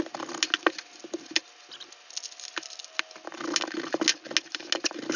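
Kitchen knife slicing through an onion and knocking on a bamboo cutting board: a series of sharp, irregularly spaced taps.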